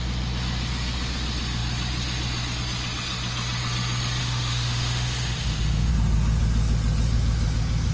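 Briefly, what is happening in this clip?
A 2002 Pontiac Trans Am WS6's 5.7 L LS1 V8 idling steadily through a Hooker aftermarket exhaust.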